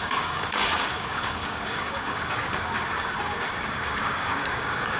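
Two sharp clacks about half a second apart in the first second, then the steady hubbub of a busy pedestrian street.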